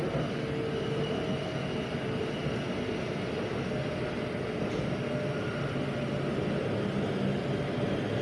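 MRT Blue Line metro train running between stations, heard from inside the car: a steady rumble of the train on the track, with faint humming tones over it.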